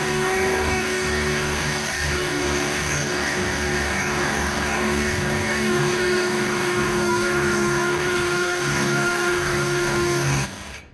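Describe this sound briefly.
Skil PWRCore cordless hammer drill boring a 13 mm masonry bit into a hollow concrete block.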